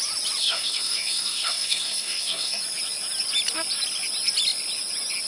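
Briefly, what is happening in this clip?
Outdoor nature soundscape: many birds chirping and calling, with quick repeated notes and a few falling whistles, over a steady high-pitched insect buzz.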